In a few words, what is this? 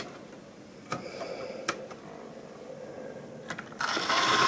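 model train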